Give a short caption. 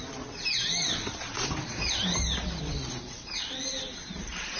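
Bird calls.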